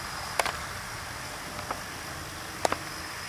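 A faint steady hiss with about nine short, sharp clicks and ticks at irregular moments.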